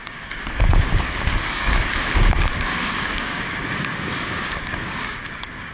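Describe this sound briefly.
Skis swishing through deep powder snow, with scattered soft thumps as they turn and land.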